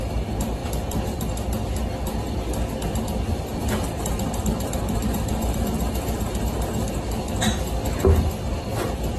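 Hands rubbing and tossing shredded kadayif (kataifi) pastry in a ceramic bowl to coat it with melted butter: faint, crisp crackling of the strands, with two soft knocks about two-thirds of the way through.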